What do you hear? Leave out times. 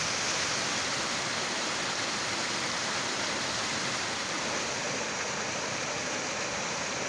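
A mountain-stream waterfall plunging over a rock ledge and splashing onto stones.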